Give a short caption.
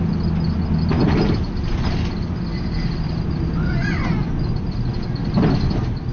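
City route bus's engine and road noise heard from inside the cab while driving, a steady low rumble with a faint steady high whine.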